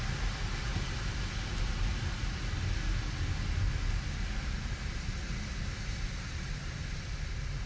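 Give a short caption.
A car driving on snowy city streets: a steady low rumble of engine and road.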